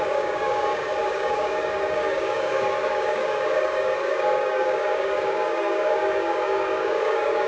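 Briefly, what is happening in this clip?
Steam locomotive chime whistles blowing a long, steady chord of several notes, one note sagging lower before the long blast ends.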